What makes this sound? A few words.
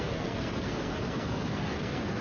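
ocean waves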